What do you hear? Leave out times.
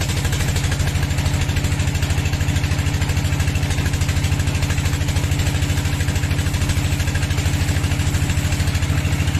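A heavy engine idling steadily.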